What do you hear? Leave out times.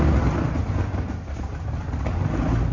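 Rolls-Royce Meteor V12 petrol engine of a Centurion armoured recovery vehicle running.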